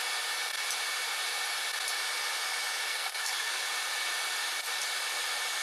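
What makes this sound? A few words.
fan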